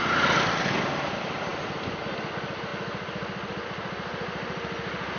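Vehicle noise from riding in slow traffic on a wet road: a steady, low, evenly pulsing engine throb under road noise, with a vehicle going by between about half a second and half a second in.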